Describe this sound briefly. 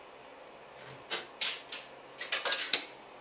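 Pencil and steel tape measure scraping and tapping against cement board while a mark is made on the wall, in a few short groups of scratches and clicks.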